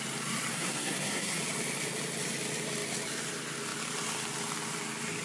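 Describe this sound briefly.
Pressure washer's engine running steadily while a rotary flat surface cleaner sprays water onto concrete, a dense hiss over the engine hum.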